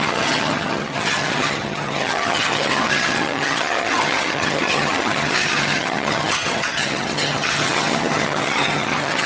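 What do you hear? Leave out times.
Steady running noise of a conveyor-type commercial dishwasher and its tray conveyor, with frequent clatter of plastic trays, bowls and dishes as they are scraped and loaded.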